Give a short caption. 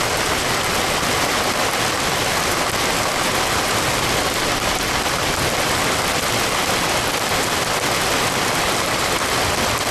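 Steady rain, an even hiss sprinkled with many small drop ticks.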